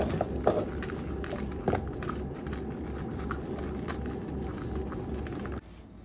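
Close rustling and bumping of a cat's fur against the phone microphone, with scattered small clicks over a low rumble. It drops off abruptly near the end to faint room tone.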